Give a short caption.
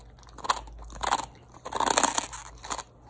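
A husky gnawing and crunching a hard treat held between its paws, with many sharp, irregular crunches.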